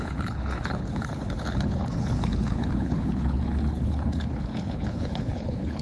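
Suitcase wheels rolling over outdoor paving, a steady low rumble, with footsteps and small clicks over it.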